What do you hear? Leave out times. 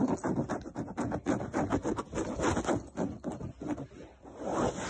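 Fingers scratching and rubbing on woven couch upholstery.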